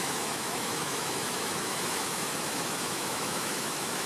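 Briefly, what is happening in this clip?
Davis Falls, a large waterfall plunging into a narrow rock gorge: a loud, steady rush of falling water.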